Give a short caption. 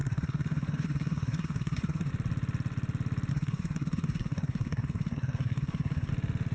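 Kohler K91 single-cylinder engine of a 1957 Wheel Horse RJ-35 garden tractor running steadily while the tractor drives.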